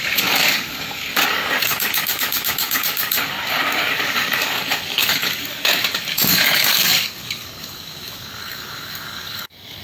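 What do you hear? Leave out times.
Plastic toy trains and track being handled, with scattered clicks and rattles.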